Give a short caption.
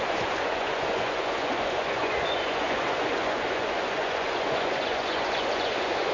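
A fast creek rushing steadily, an even unbroken rush of water, with a couple of faint clicks.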